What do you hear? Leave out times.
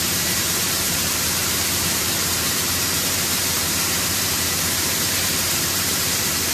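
Grain auger running steadily as shelled corn flows from a gravity wagon into its hopper: an even rushing noise over a constant low hum.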